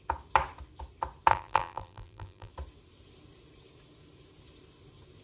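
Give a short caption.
Kitchen knife chopping garlic cloves on a plastic cutting board.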